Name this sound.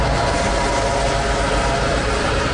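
car engine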